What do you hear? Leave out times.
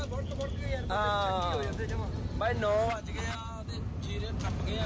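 Steady low drone of a moving vehicle's engine, heard from aboard, with people talking over it.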